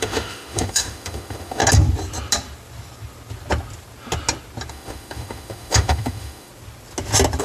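Scattered sharp metal clicks and knocks from a garbage disposal's sink-flange mounting ring and snap ring being worked into place by hand, the loudest about one and a half seconds in.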